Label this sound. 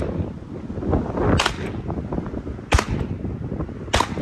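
pistol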